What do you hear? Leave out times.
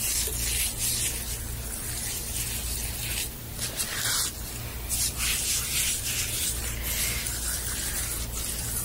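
Fingers rubbing a gritty homemade sugar, coffee and coconut oil scrub over facial skin: faint, irregular scratchy strokes over a low steady hum.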